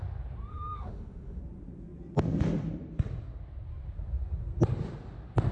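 Aerial firework shells launching and bursting: four sharp bangs, the loudest about two and a half seconds in with a long echo after it, then three more over the next few seconds.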